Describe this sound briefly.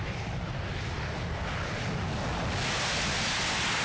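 F-16 fighter's jet engine holding a steady high whine on the runway.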